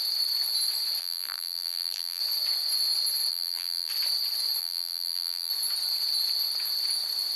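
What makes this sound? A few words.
wind chime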